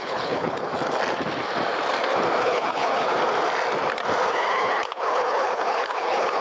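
Skateboard wheels rolling on a paved path, a loud steady rolling rumble with a few light clicks from joints in the pavement.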